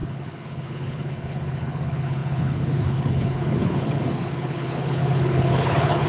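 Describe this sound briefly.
Diesel freight locomotive and intermodal train passing.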